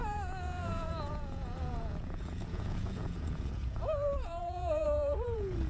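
Motorcycle engine running with a steady low rumble and wind on the microphone as the bike rides up a dirt track. Over it come two long, wavering high cries, the second sliding down in pitch near the end.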